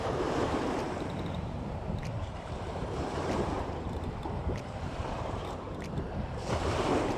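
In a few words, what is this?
waves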